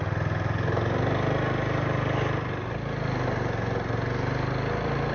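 Motorcycle engine running steadily as the bike pulls away from a stop and rides along the road, with a slight dip in level about two and a half seconds in.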